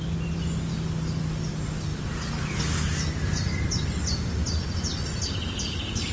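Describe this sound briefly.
Outdoor ambience: a steady low rumble with runs of short, high-pitched chirps repeating at intervals, and a few brief sharp sounds.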